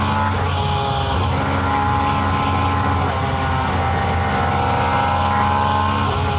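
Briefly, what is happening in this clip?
The 2.4-litre V8 of a race-modified Subaru BRZ, heard from inside the cabin, running hard at high revs under load on track.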